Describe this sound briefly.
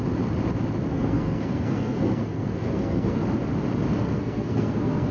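Snowmobile engine running under way, its pitch rising and falling with the throttle.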